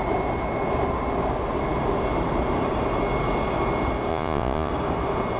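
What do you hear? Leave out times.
Inside a Washington Metro 7000-series railcar running at speed through the tunnel: a steady, loud rumble and roar of wheels on rail.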